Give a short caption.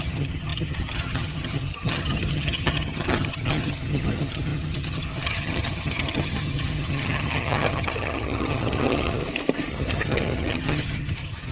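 Mountain bike riding fast down a dirt singletrack: wind buffeting the camera's microphone with a heavy rumble, over tyre noise on dirt and stones and the bike rattling over bumps.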